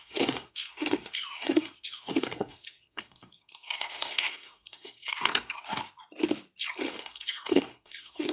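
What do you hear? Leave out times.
Hard blue-dyed ice being bitten and chewed: a dense, irregular run of crisp crunches and cracks with a few short pauses.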